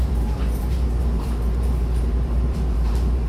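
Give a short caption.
Inside a Hankyu Kyoto Line train car as it slows along the platform into its terminus: a steady low rumble from the running gear.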